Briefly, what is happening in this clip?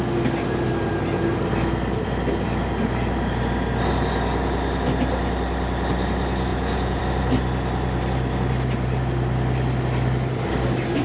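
The diesel engine of a 1984 Peterbilt 362 cabover semi, a Caterpillar, running at low speed as the truck creeps through a lot, heard from inside the cab.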